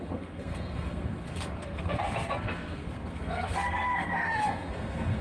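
A rooster crows once, an arching call of a little over a second about three and a half seconds in. Scattered short clicks and rustles of braided nylon rope being handled come through around it.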